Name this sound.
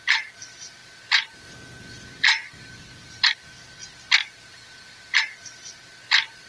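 clock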